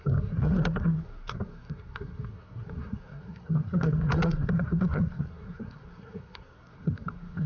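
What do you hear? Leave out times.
Plastic fishing kayak hull being hauled onto a trailer's PVC-pipe rollers: many knocks and scrapes of the hull against the rollers and frame.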